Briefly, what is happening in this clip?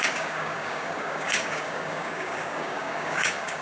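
Shears snipping into a sheet of paper.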